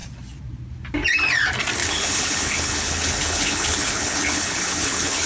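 Handheld shower head turned on: water comes on suddenly about a second in and sprays in a steady hiss.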